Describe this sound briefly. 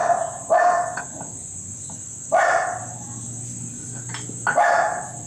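A dog barking repeatedly in short single barks.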